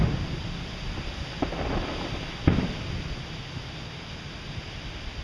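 Aerial firework shells bursting: a loud boom just after the start, a sharper bang about one and a half seconds in, and another boom near three seconds, each trailing off in a rumble. Strong wind rumbles steadily on the microphone throughout.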